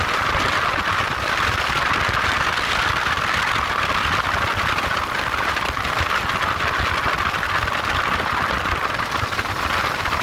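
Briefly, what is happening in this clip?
Motorcycle engine running as the bike is ridden along, its low pulsing beat under a steady rush of wind and road noise.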